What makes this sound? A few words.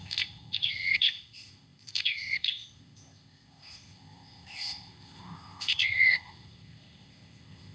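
tailorbird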